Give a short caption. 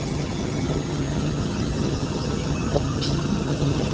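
Camp stove burner running steadily under a pot of water coming to the boil, with a few short, faint bird chirps.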